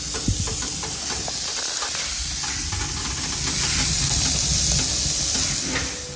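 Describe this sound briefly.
Tandoori chicken kebabs sizzling and crackling on a Hellfire grill tray over the embers inside an open wood-burning stove.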